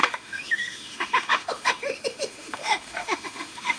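Wooden spatula scraping and tapping in a non-stick frying pan in quick repeated strokes, stirring vegan mince into onions frying in olive oil. There is a sharp knock near the start.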